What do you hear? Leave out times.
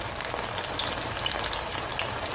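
Breadfruit slices frying in a pan of hot oil.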